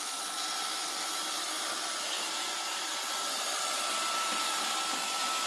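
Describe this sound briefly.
iRobot Roomba 530 robot vacuum running across a hard wooden floor.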